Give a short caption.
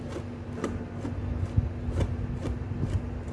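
Small metal palette knife scraping and tapping against a glass bowl while working thick putty paste: a run of irregular small clicks and scrapes, over a steady low hum.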